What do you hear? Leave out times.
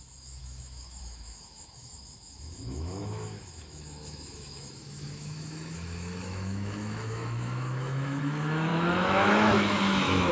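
2015 Subaru WRX's turbocharged flat-four, breathing through a new aftermarket exhaust, accelerating toward and past the listener.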